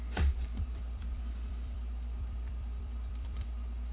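A single sharp knock about half a second in, followed by a few faint clicks like keyboard or mouse taps, over a steady low electrical hum.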